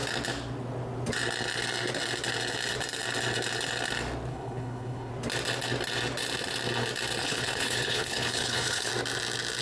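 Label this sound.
welder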